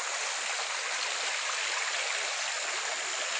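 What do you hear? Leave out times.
Muddy floodwater of a swollen stream flowing steadily, an even water noise with no distinct splashes.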